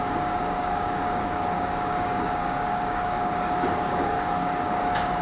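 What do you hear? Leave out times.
Mugunghwa passenger train running uphill, heard inside its last coach: a steady rumble of wheels on rail with a steady whine over it, and a few faint clicks.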